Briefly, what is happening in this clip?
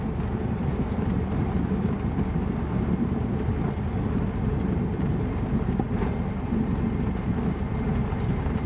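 Cessna 150's four-cylinder Continental O-200 engine and propeller running at low power, a steady drone heard from inside the cockpit as the plane rolls out after landing and taxis.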